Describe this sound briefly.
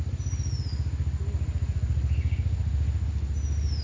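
A low, steady rumble.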